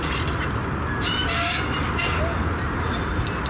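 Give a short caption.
Small birds chirping in short, irregular clusters over a quiet outdoor background.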